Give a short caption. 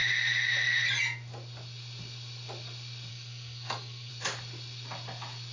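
Model train rolling on the layout's track.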